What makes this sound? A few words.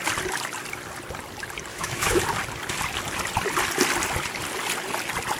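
oars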